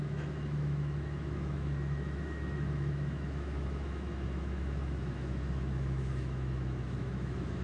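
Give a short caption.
Tatra T3 tram running, heard from inside the passenger cabin: a steady rumble of wheels on rails and running gear.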